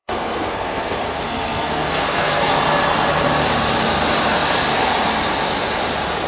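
First Great Western diesel multiple unit pulling out past the platform, its engine note and rolling noise swelling about one and a half seconds in as it draws close. The sound cuts out for an instant near the start.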